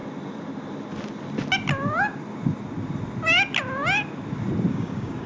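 Pet rose-ringed parakeet (Indian ringneck) calling twice, about one and a half and three and a half seconds in: each call is a short note followed by a longer one that dips then rises in pitch.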